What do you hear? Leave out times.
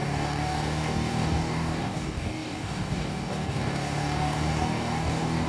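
Small motor scooter engine running as it is ridden.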